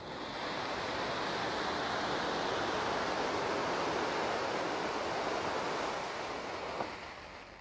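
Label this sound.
firework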